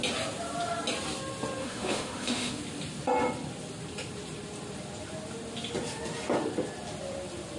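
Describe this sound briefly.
Metal spatula scraping and clanking against a steel wok in irregular strokes as food is stir-fried over a gas flame, over a steady sizzle of frying.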